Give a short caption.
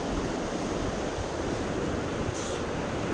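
Steady rush of a mountain stream's flowing water, with low wind rumble on the microphone.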